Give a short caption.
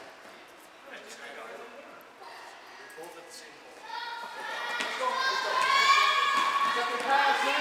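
Basketball game play in a large echoing gym: a ball bouncing on the court and overlapping, unclear shouts of players and spectators.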